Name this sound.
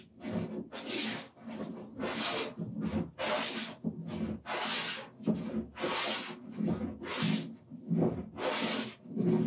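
hand plane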